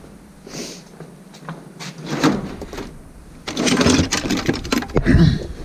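A steel tool-chest drawer being opened and tools (tape measures, pencils) clattering and rattling inside it as a hand rummages through them, loudest from about two-thirds of the way in.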